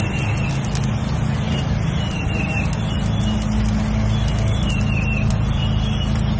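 A steady low mechanical hum, with a bird chirping several times in short falling notes. The sauce being poured makes no clear sound of its own.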